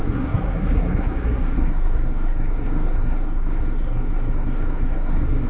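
Scania K420EB coach's rear-mounted diesel engine and drivetrain heard from inside the passenger cabin, a steady low rumble as the coach drives along. It grows a little louder about two seconds in.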